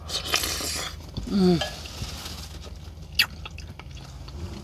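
A person eating a spoonful of borscht close to the microphone: soft slurping and chewing. There is a short hummed "mm" about one and a half seconds in and a single sharp click a little past three seconds in.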